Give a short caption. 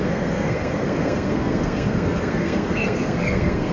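Steady gusty wind rumbling on the microphone during a sandstorm.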